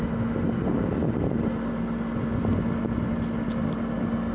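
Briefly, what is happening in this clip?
A fire engine's engine running steadily at constant speed, a continuous drone with a fixed hum.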